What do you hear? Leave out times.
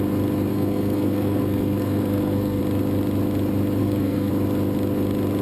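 Schweizer 300 helicopter's four-cylinder Lycoming piston engine and rotors running steadily, heard from inside the open cockpit as a loud, even drone that holds one pitch throughout.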